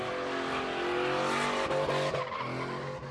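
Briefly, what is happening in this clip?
A car doing a burnout: its engine revs in about three rising-and-falling surges while the tyres spin on the pavement.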